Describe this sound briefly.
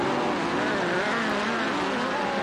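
Engines of a pack of midget race cars running at racing speed, several overlapping engine notes rising and falling in pitch as the cars pass.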